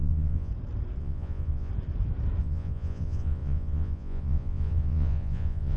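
Wind buffeting the microphone over the low rumble of a Trek Marlin 6 mountain bike rolling fast on an asphalt path. Near the end comes a brief hiss of water as the tyres cut through a puddle.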